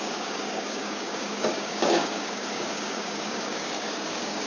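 Pachadi sizzling steadily in a hot pan as curry leaves are stirred in, with a couple of brief scrapes of the metal ladle about two seconds in.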